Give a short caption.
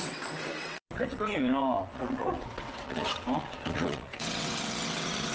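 Electric demolition hammer chipping into a hard concrete floor, running in long stretches with short pauses between them, its pitch sagging and recovering as it bites.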